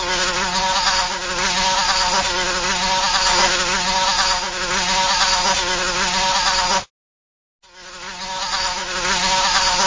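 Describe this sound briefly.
A fly buzzing in flight: a steady droning buzz whose pitch wavers slightly. It cuts off into dead silence several times.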